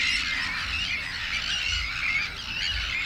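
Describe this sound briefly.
A dense, unbroken chorus of many birds calling over one another: a constant din of short, overlapping calls.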